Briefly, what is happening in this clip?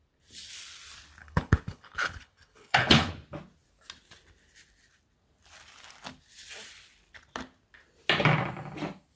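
Tiny foam beads poured from plastic containers onto a heap of slime in several separate bursts, a dry crackling hiss, with sharp clicks from the plastic containers being handled.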